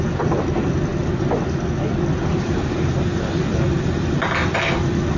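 Front-loading washing machines tumbling a wash: a steady low hum and churn of drum and motor, with a few short clinks and knocks as the load turns, the loudest pair about four and a half seconds in.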